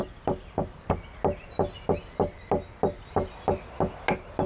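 Pestle pounding white peppercorns and lovage in a stone mortar: a steady run of sharp knocks, about three a second.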